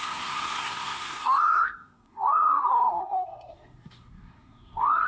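Walleye fillet sizzling in a frying pan, stopping abruptly about one and a half seconds in. Then a person whistles twice, each time a short rising note followed by a long falling one.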